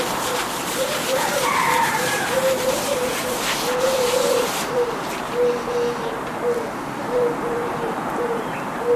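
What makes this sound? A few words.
hand rubbing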